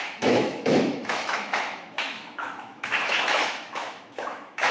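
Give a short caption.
A group of children beating out a rhythm with hand claps and thumps.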